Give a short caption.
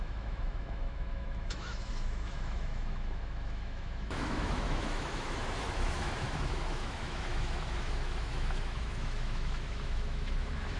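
Jeep Wrangler driving a muddy off-road trail: a steady low engine and tyre rumble.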